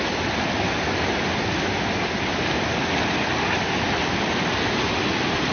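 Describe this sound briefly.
Whitewater rapids rushing steadily over rocks.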